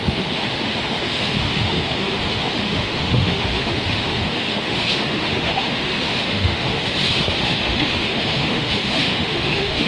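Steady rushing of a rocky mountain river, with a few brief louder swells of water.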